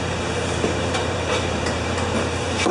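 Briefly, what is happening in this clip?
Steady background hum of the workshop.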